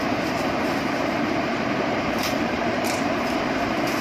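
Steady rushing noise of heavy rain, heard muffled from inside the house.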